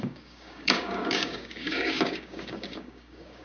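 Plastic buckles on a binocular chest harness clicking as a strap is fitted, with nylon webbing rustling. There are two sharp clicks, about half a second and half a second in, then a second or so of rustling.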